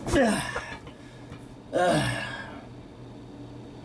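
A man's voice: two short wordless vocal sounds about two seconds apart, each falling in pitch, like grunts or groans.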